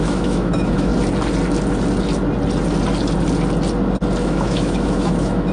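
Bare hands squishing and kneading a wet mixture of raw ground beef, stuffing crumbs, beaten eggs and water in a glass bowl: a steady wet squelching.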